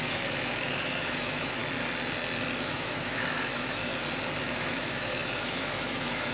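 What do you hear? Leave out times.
Electric dog-grooming clippers running steadily while shaving a dog's coat short.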